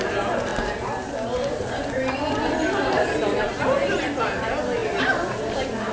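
Indistinct background chatter of several women's voices talking over one another, with no single clear speaker.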